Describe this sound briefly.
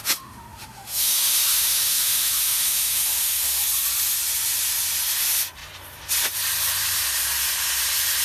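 Oxy-fuel cutting torch cutting steel on the truck frame.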